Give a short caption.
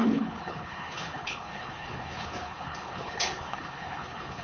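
Steady mechanical hum of a running machine.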